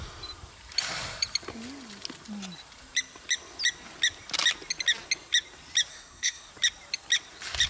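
A bird calling over and over in short, sharp notes, about two a second.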